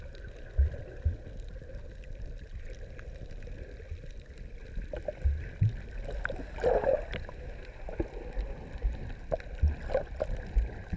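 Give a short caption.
Muffled underwater sound picked up by a camera held below the surface while snorkeling over a reef: a steady low rumble with irregular soft thumps and scattered clicks.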